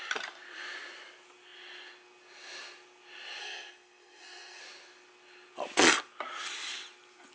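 Soft rubbing strokes, about one a second, as fingers work rubber cement onto a tire-plug strip threaded in the insertion needle, over a faint steady hum. A short sharp noise about five and a half seconds in.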